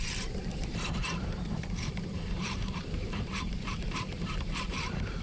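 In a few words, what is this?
animal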